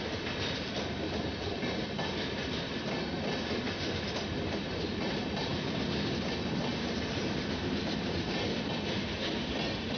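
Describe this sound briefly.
Indian Railways mail express train of LHB coaches running past the platform: a steady rumble of wheels with clicks over the rail joints.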